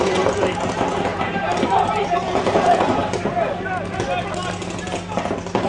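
Paintball markers firing in rapid strings of shots, under shouting voices.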